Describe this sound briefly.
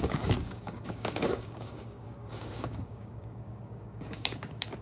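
Plastic food packets crinkling and rustling in irregular bursts as they are handled and shifted in a cardboard box, with a few knocks of bottles and jars.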